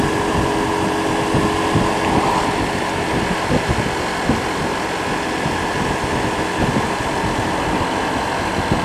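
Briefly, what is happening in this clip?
Honda PCX scooter's single-cylinder engine running at a steady cruise, with wind buffeting the microphone in irregular low rumbles.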